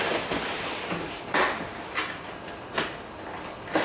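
Cardboard box flaps being folded shut and tucked in: soft rustling of cardboard with a few sharp taps, the sharpest about one and a half seconds in.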